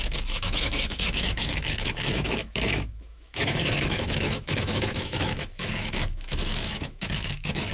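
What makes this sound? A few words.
Velcro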